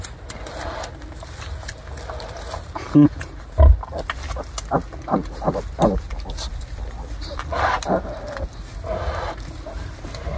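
Farrowing sow grunting in a run of short grunts while her newborn piglets nurse. The loudest two come about three and a half seconds in, with softer grunts later on. The owner takes her sounds as a sign another piglet may be on the way.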